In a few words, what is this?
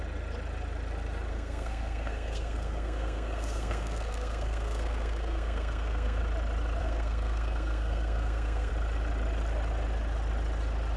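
rumble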